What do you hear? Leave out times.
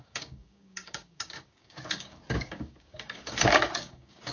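Fired 6.5 Creedmoor brass cases being deprimed in a single-stage reloading press with a Lee decapping die: a string of small metallic clicks and clinks.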